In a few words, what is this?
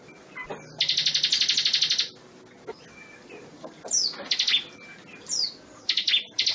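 songbird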